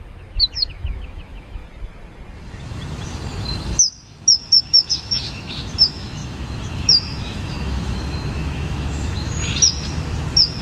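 Small songbirds giving short, sharp, downward-slurred chirps, with a quick run of them about three and a half to four and a half seconds in and scattered single chirps after. Beneath them is a steady low rumble of outdoor noise.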